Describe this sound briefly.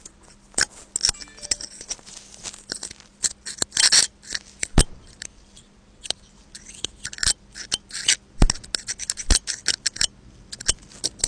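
A thin metal pick scraping and picking packed lint and dirt out of an iPhone's 30-pin dock connector port, heard close up as dry scratching with many sharp clicks and ticks.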